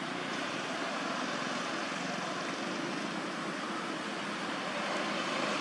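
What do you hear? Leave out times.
Steady outdoor background noise.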